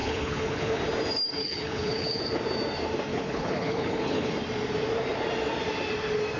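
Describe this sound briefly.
Double-stack intermodal container well cars of a long freight train rolling past at speed: a steady, loud rumble and clatter of steel wheels on rail, with a constant droning tone and a few short high-pitched wheel squeals.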